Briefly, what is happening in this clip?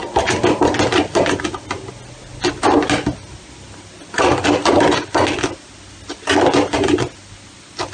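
A double-sided card flashcard being spun and flipped over and over between the hands, giving about nine short flurries of clicking and rustling card.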